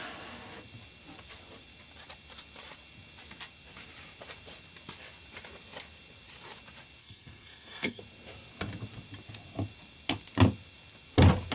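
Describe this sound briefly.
Metal clicks, clacks and sliding scrapes of an old Bostitch 10-inch carton stapler being handled and loaded with staples.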